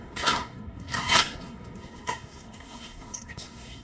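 A few light metallic clinks and rattles of loose pieces of cut-off body sheet metal being picked up and handled, the loudest a little over a second in.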